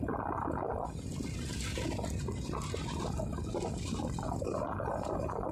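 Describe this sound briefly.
Wind buffeting the microphone of a phone mounted on a moving bicycle's handlebar: a continuous, gusty, uneven noise that swells and dips irregularly.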